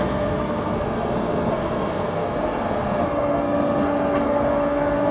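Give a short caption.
WEEREN DH20 end finishing machine running as it works hex bolts: a steady mechanical hum with a few sharp knocks and brief whines.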